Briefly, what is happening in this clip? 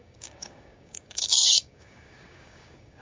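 Dry grass and brush scraping and crackling against the e-bike and camera while riding through tall grass.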